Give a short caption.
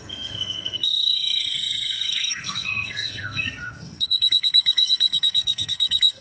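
Caged Oriental magpie-robin singing.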